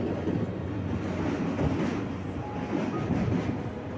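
Passenger train coaches running at speed over a girder bridge, heard from an open coach window: a steady rumble of wheels on rails with repeated clacks.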